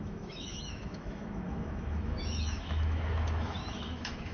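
Small birds chirping in short bursts, twice, with a single sharp click about four seconds in.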